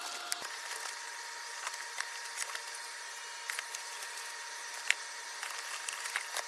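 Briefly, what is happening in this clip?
Cardboard box and plastic bubble wrap being handled while unpacking: scattered clicks and crinkles over a steady hiss and faint hum.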